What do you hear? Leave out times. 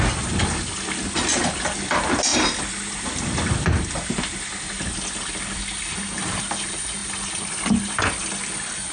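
Kitchen faucet running into a stainless steel sink, the stream splashing over live blue crabs, with a few sharp knocks against the steel.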